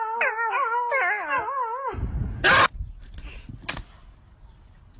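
A dog howling in a high, wavering cry that bends up and down in pitch for about two seconds. It is followed by a sudden loud burst of noise.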